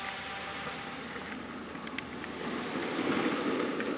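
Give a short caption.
Longboard wheels rolling on asphalt.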